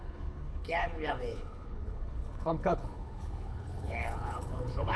COUCOU LES NAUFRAGES ! papi cambouis - papi cambouis
COUCOU LES NAUFRAGES !
Toulouse, France, 30 May, ~19:00